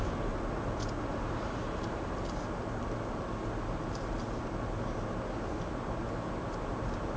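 Steady road and engine noise of a car driving at highway speed, heard from inside the cabin, with a few faint light ticks.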